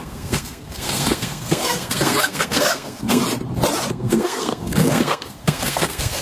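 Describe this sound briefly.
Zipper on a fabric packing cube being pulled shut in a series of short rasping strokes.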